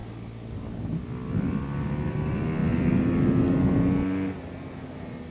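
Dirt bike engine under acceleration, its pitch climbing slowly as it pulls out of a corner onto a straight, then dropping sharply about four and a half seconds in as the throttle is closed.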